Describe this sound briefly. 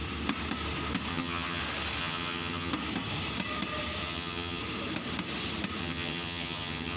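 Passenger coaches of a passing train rolling by close at hand: a steady rumble with the clatter of wheels over the rail joints and a squealing tone now and then.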